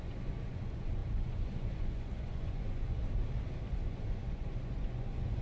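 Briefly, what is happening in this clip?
Steady low rumble of a car driving on a wet highway, heard from inside the cabin: engine and tyre noise on a rain-soaked road.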